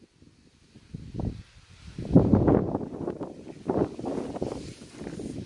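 Wind buffeting a phone's microphone in irregular gusts of low rumble, the strongest about two and a half seconds in.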